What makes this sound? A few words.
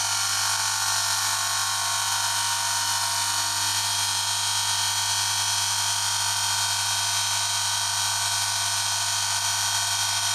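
friction tester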